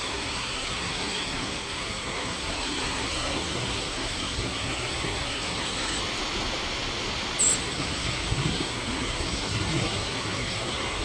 Soundscapes > Nature
White-throated sparrow / Bruant à gorge blanche Tascam DR-60 LOM Uši Pro (pair)
chirp, birds, bird, field-recording, nature